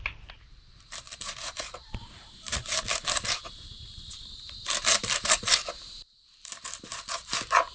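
Mustard greens (rayo saag) being prepared for cooking: several short bursts of crisp tearing and crackling.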